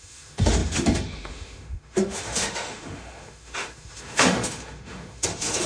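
Scrapes and knocks of a long-handled tool clearing dirt and straw from a shed floor: several irregular strokes a second or so apart.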